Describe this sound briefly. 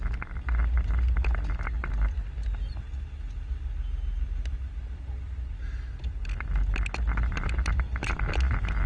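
Old Range Rover driving over rough off-road ground: a steady low rumble from the vehicle.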